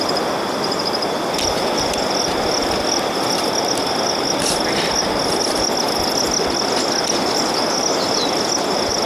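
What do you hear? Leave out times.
A steady insect chorus.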